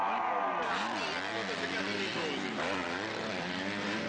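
MX2-class motocross bike engines revving hard on the race track, the pitch rising and falling again and again as the riders work the throttle over the jumps.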